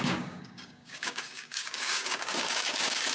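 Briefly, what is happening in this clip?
Paper wrapper crinkling and rustling as a waffle is pulled out of its paper bag. It comes in bursts.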